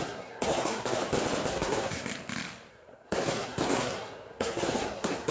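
Aerial firework shells bursting in quick succession, each bang followed by a dense crackling that dies away over a second or two. There are fresh bursts about half a second in and again past the middle, with a rapid run of reports near the end.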